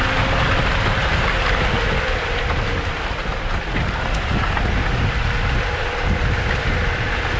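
Steady vehicle noise from inside a Jeep driving on a dirt trail: deep engine and tyre rumble with a faint steady whine.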